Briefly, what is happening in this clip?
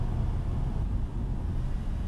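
BMW 335xi's twin-turbo inline-six, fitted with a DCI intake, running at a steady highway cruise: a low, even drone of engine and road noise with no revving or rise in pitch.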